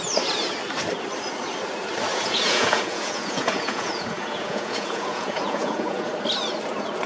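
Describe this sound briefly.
Birds calling in the bush: many short, high chirps that fall in pitch, scattered throughout over a steady background hiss, with a few faint clicks.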